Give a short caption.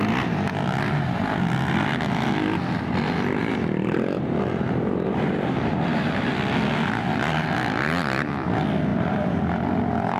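Racing quad ATV engines revving hard, their pitch rising and falling without a break as the riders accelerate and shift around the track.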